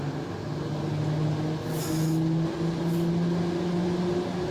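Steady mechanical hum of the cable car's drive machinery and haul rope running as the cabins travel. The pitch shifts a little, and two brief hisses come about two and three seconds in.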